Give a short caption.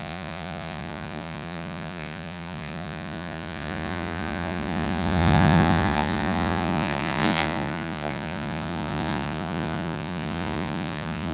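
Jeep engine running at low speed as the vehicle crawls over creek-bed rocks.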